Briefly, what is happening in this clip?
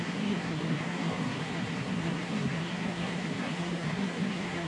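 Steady room background noise: an unchanging low hum with an even hiss, like a running fan or air conditioner.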